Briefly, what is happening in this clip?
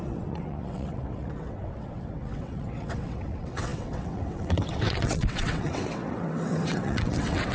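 Handling noises close to the microphone.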